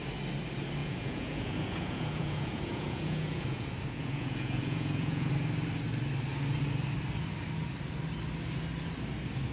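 A motor vehicle's engine running steadily with road noise, its hum swelling a little around the middle.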